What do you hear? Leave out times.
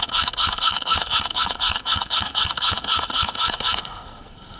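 Airsoft gun firing.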